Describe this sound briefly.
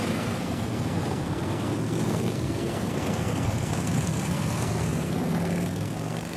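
Cruiser motorcycles riding past one after another, their engines running at low revs with the pitch rising and falling as the throttle opens and closes.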